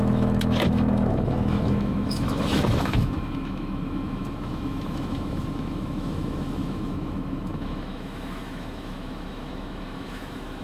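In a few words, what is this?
car horn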